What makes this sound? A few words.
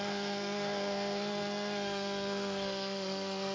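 chainsaw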